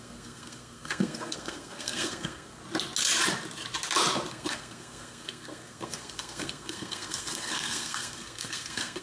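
Cardboard shipping box being torn open by hand: irregular ripping and scraping of the cardboard flaps, the loudest rips about three and four seconds in, with rustling of crumpled paper packing as it is pulled out.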